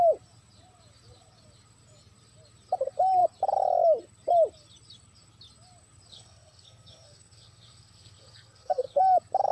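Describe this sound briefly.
Spotted dove cooing.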